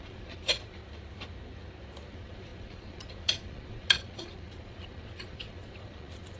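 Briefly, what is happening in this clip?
Metal spoon and fork clinking and scraping against a plate in scattered sharp clicks.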